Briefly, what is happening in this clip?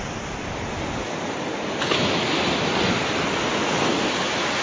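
Atlantic Ocean waves breaking and rushing in.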